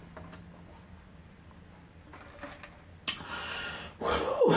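A few quiet seconds of sipping soda through a straw, then two heavy breaths out, the second ending in a short sigh that falls in pitch near the end.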